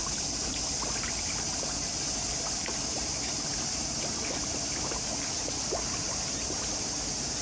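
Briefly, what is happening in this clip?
Koi crowding at the surface of a pond, stirring and splashing the water, with a few short sharp splashes.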